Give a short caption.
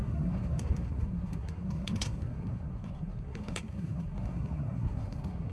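Cabin sound of a 1975 Rolls-Royce Silver Shadow's V8 driving.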